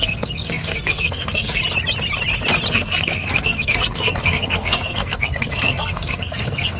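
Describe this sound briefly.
A brood of young chicks peeping continuously, with many high calls overlapping. A low steady hum runs underneath, and a single brief thump comes late on.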